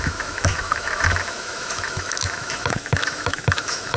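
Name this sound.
clicks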